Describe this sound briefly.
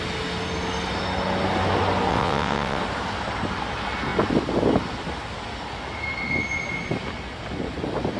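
Kansas City Southern diesel locomotive hauling a loaded grain train as it pulls away on a curve, its engine a steady low hum.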